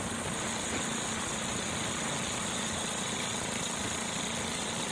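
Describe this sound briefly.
Small single-cylinder mini bike engine running steadily at riding speed, a fast continuous putter.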